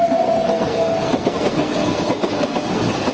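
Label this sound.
train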